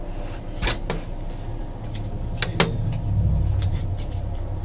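A stack of trading cards being handled and sorted by hand: soft card-on-card rubbing with a few sharp clicks of card edges, the clearest about a second in and a quick pair near three seconds.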